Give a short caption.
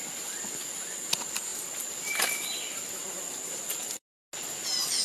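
Tropical forest ambience: a steady high-pitched insect drone with scattered bird calls, short whistled notes and quick runs of chirps, and a few sharp taps.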